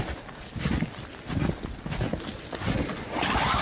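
Footsteps crunching in snow, several uneven steps, with a longer, louder rustle near the end.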